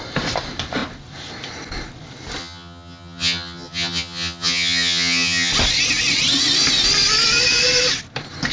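Precision screwdriver backing out the back-case screws of a handheld multimeter: scattered small clicks, then a steady whir for about three and a half seconds in the second half, rising slightly in pitch near its end.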